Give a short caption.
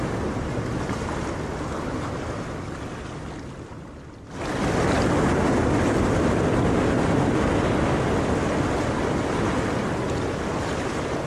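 Ocean waves washing in on a shore, swelling and fading in slow surges.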